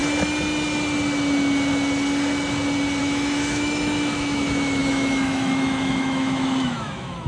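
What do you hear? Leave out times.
Shop vac motor running steadily with a high whine and rushing air.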